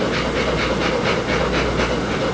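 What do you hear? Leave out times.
Female Rottweiler panting in a quick, even rhythm.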